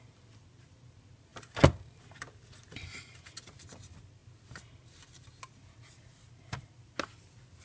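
Handling noise: a sharp knock about one and a half seconds in, a soft rustle a second later, and two lighter taps near the end, as a plush toy and the phone are moved about a shelf.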